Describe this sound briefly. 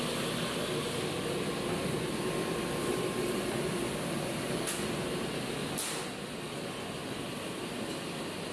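Air-cooled chiller running: a steady mechanical drone with a few light metallic clinks.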